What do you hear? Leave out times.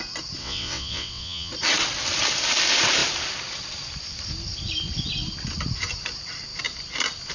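Insects, crickets or cicadas, chirring steadily in a high pitch, with scattered light clicks and a few low thumps.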